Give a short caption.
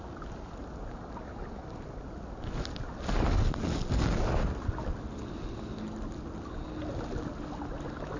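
Wind buffeting the microphone over the steady rush of a flowing river.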